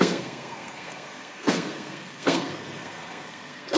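Silicon steel lamination cutting machine punching and shearing a strip: four sharp strokes at uneven intervals over a steady machine hum.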